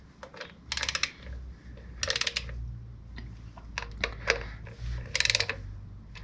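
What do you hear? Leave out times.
A hand ratchet clicking in short irregular runs, with light metallic clicks, as the derby cover screws on a Harley-Davidson Milwaukee-Eight primary cover are run down snug in a crisscross pattern.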